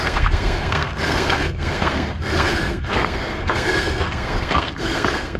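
A hiker on the move: a rhythmic noise about twice a second, keeping an even pace throughout, over a steady low rumble.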